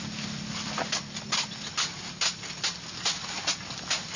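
Hand-chopping of odot grass stalks with blades: sharp knocks in a steady rhythm, a little over two a second, starting about a second in.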